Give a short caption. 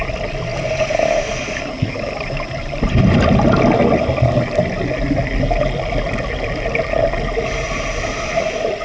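Scuba diver breathing through a regulator underwater.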